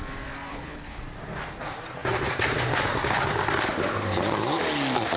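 Rally car engines at full throttle: first a BMW E36 3 Series rally car pulling away. Then, about two seconds in, a louder Alpine A110 rally car accelerates hard, its revs rising, dipping briefly at a gear change and climbing again.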